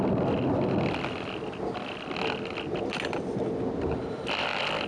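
Thunder rumbling: it starts suddenly, is strongest for about the first second, then fades to a low rumble. A sharp click comes about three seconds in.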